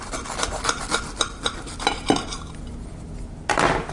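Knife cutting through a crisp, pressed grilled cheese sandwich on a plate. There is a run of faint crunching and scraping strokes, then a couple of sharper ticks a little past halfway, and a louder double click near the end.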